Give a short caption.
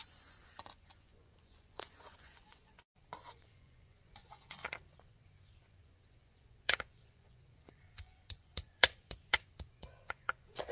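Hand-held grinding stone knocking and scraping on a flat stone grinding slab as chopped food is crushed into a paste.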